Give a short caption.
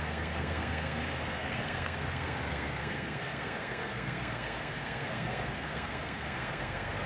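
Steady rain falling on a paved street while motor vehicles drive through it, tyres hissing on the wet road.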